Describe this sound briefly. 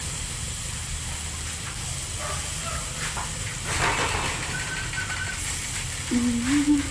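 Pork and broth sizzling steadily on a mookata grill-and-soup pan over a gas burner, with scattered clicks of chopsticks against the pan and bowl.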